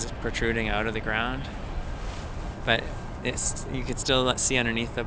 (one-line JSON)
{"title": "East Village, Calgary, AB, Canada - Shovel Art Installation", "date": "2012-04-09 19:54:00", "description": "This is my Village\nTomas Jonsson", "latitude": "51.05", "longitude": "-114.05", "altitude": "1042", "timezone": "America/Edmonton"}